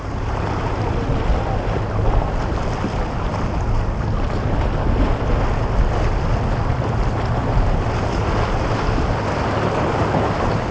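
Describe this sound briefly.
Wind buffeting the microphone over choppy surf and the rumble of boats in an ocean inlet.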